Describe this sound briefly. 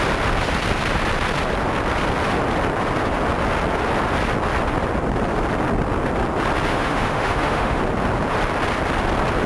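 Strong wind of about 25–30 knots buffeting the microphone on a sailboat's deck under sail, with water rushing along the heeled hull: a steady, loud rush.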